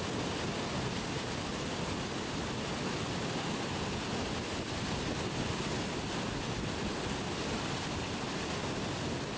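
Whitewater river rapids rushing, a steady even noise with no break.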